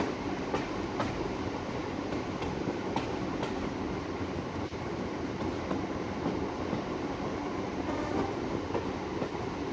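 Passenger carriage running along the track, a steady running noise with wheels clicking over rail joints at irregular intervals, heard from a carriage window.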